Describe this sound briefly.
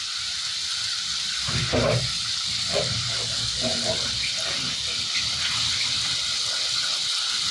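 Julienned potato sizzling steadily in hot oil in a frying pan.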